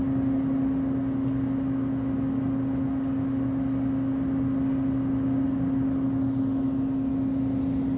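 R160 subway train humming steadily: one strong low, unchanging tone with fainter overtones above it, over a low even rumble.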